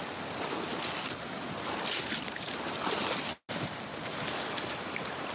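Steady rushing noise of swollen river floodwater, with wind on the microphone. The sound cuts out for an instant a little before three and a half seconds in.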